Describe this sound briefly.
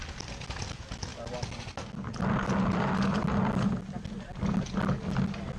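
Paintball players moving up under fire: scattered sharp snaps of paintball markers and knocks of gear and footfalls.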